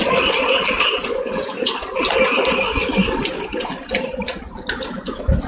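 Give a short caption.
Close-miked eating by hand: fingers squelching through rice and chicken curry and wet chewing and mouth sounds, with many small clicks, over a faint steady hum.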